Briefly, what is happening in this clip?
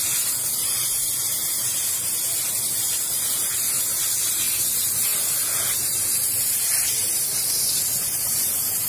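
Scarpavapor No Limits cleaning machine's hand nozzle blowing steam spray in a steady, loud hiss as it is passed over a jacket.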